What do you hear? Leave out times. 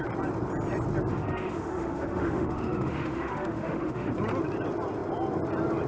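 Steady road and engine noise of a car driving, heard from inside the cabin, with indistinct talk underneath.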